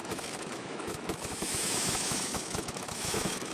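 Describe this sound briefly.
Aerial fireworks going off in rapid succession, with dense cracking and popping.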